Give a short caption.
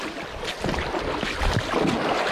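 Footsteps wading through a shallow, rocky river: water sloshing and splashing with each step, with many sharp splashes.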